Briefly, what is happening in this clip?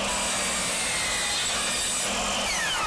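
Electric compound miter saw running at full speed as its blade cuts through a clamped wooden strip.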